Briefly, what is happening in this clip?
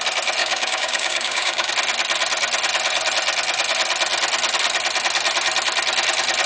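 Single-cylinder German model steam engine running at speed on steam from its alcohol-fired boiler: a rapid, even chuffing and clatter that holds steady throughout.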